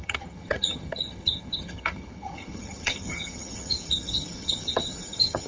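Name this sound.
watch case back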